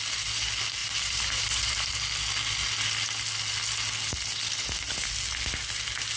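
Stuffed green chillies shallow-frying in mustard oil in an open pan, with a steady sizzle. A few light clicks come from the tongs touching the pan as the chillies are turned.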